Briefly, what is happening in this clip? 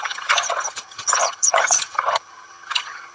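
Dry crinkling and rustling of torn leaf pieces and paper being handled and pressed down by fingers.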